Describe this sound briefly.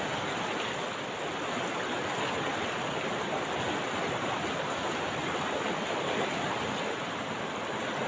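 Fast, shallow river rushing over rocks and rapids, a steady wash of water noise.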